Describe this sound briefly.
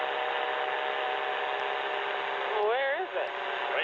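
Revo weight-shift trike's engine and pusher propeller in cruise flight: a steady drone with several steady tones.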